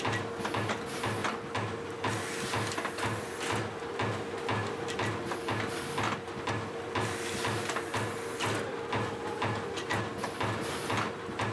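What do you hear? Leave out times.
FAS TW475 turret winder with its TU2201 roll-wrapping tape unit running continuously.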